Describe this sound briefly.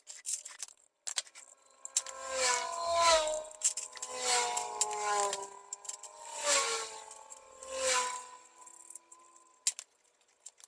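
A man's voice, talking unclearly, over small clicks and clatter of fuel-pump parts being handled in a metal tray.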